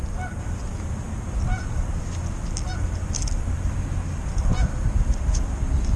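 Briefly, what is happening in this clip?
Geese honking over and over at an even pace, faint under wind rumbling on the microphone.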